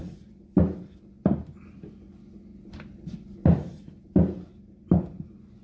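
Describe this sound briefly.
Wooden rolling pin knocking against a stone countertop while flour tortilla dough is rolled out: six sharp knocks in two runs of three.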